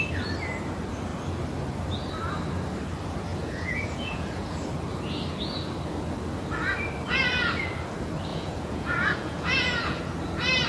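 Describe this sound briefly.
Wild birds calling over the steady rush of a river.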